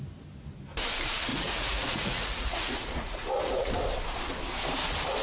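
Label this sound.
hay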